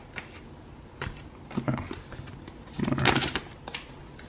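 Pokémon trading cards handled in the hand: a few short papery rustles and flicks as cards are slid off the stack, the loudest about three seconds in.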